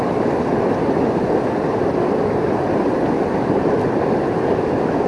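Steady rushing of a swollen, fast-flowing river running high in flood.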